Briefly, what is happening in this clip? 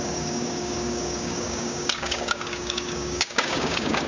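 Cumberland CXS 1200 shredder's knife rotor chopping heavy-duty nylon buckets.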